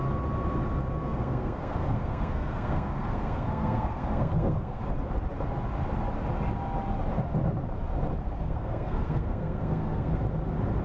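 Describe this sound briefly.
Keio 8000 series electric train running at speed, heard from inside the car: a steady rumble of wheels on rails and the running gear.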